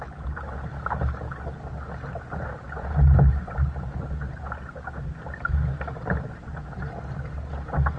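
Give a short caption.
Double-bladed paddle strokes in calm sea water beside a sit-on-top kayak: irregular dips, splashes and drips, with low knocks and rumble from the kayak hull.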